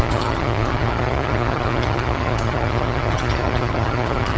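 Small metal parts of a Predator carburetor's throttle linkage clicking and ticking as hand tools work a clip and link bar off, in scattered light clicks over a low steady hum.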